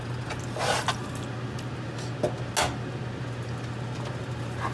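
A metal spoon working cooked ground-beef sloppy joe mix in a nonstick frying pan. It makes a few soft scrapes and knocks, and one sharp clink a little before halfway, over a steady low hum.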